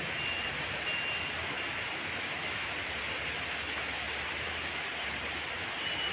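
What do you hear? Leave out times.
Muddy floodwater pouring down a flight of steps, a loud, steady rush of water.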